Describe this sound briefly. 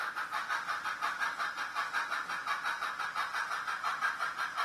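Sound-decoder steam exhaust of an S-scale model of a B&O EM-1 articulated steam locomotive, played through a small onboard speaker. It is a continuous hissing chuff in a fast, even rhythm.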